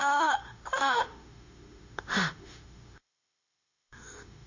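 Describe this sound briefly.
A woman's wordless wailing in wavering, sliding cries that break off.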